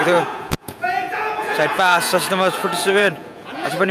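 A man commentating on a futsal match, with a single sharp click about three-quarters of a second in that briefly cuts the sound.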